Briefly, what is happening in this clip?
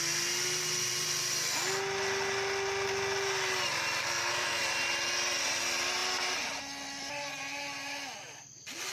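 Electric motors of a Huina RC excavator whining as the boom, arm and bucket dig and lift mud.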